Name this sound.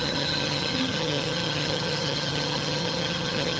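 vacuum cleaner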